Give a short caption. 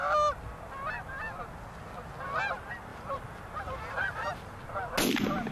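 A flock of Canada geese honking overhead, many overlapping calls.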